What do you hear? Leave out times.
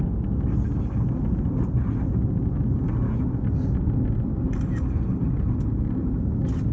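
Cable-hauled funicular car running up its incline, a steady low rumble heard from inside the car.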